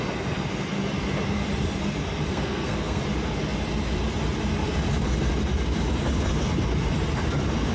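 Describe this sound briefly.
Freight train hopper wagons rolling past close by, a continuous rumble and clatter of steel wheels on the rails.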